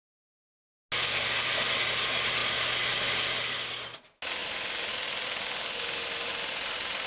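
Silent for about a second, then a power hacksaw running and cutting a flat steel bar, with a steady motor hum. It cuts off sharply about four seconds in, and a different shop machine takes over, running steadily and a little quieter.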